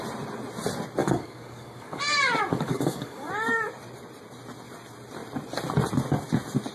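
Cat meowing twice, each call rising then falling in pitch, about two and three seconds in. A run of light taps and scuffles follows near the end.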